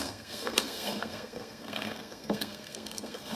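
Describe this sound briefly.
Fingers picking and scraping at the seal on a cardboard box, trying to open it: faint scratching with a few sharp clicks.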